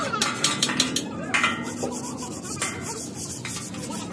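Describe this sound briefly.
Sharp metallic knocks and clanks, ringing briefly, from a welded steel tractor front blade as it is handled.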